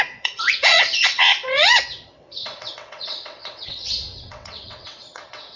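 Indian ringneck parakeet calling: several loud whistled squawks that swoop in pitch during the first two seconds, then softer rapid chirping and chattering.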